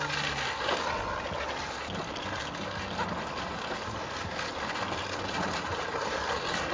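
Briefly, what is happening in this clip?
Car driving slowly along a snow-covered road while towing a sled: the engine running under steady tyre and road noise.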